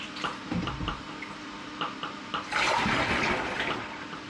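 Apple puree sugar water poured from a plastic jug into a large funnel on a fermenting vessel, a splashing gush about three seconds in. Behind it, an air still's steady popping, a few pops a second.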